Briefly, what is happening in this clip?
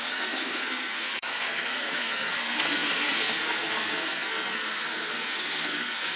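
Rivarossi HO-scale model steam locomotive running on its test track: a steady whirring of the electric motor and wheels on the rails, with an occasional click.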